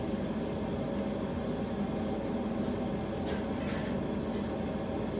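A steady machine hum, like a running appliance motor or fan, with a few faint light clicks from handling things at the counter, about half a second in and again about three and a half seconds in.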